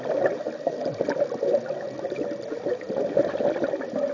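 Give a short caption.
Muffled underwater noise from a scuba diver's breathing.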